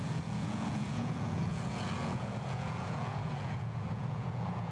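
Dirt modified race cars' V8 engines running together as a pack circles the track, a steady low drone.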